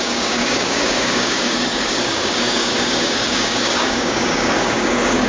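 Steady factory-floor machinery noise from an automated machining cell running: a dense, even hiss with a low steady hum under it.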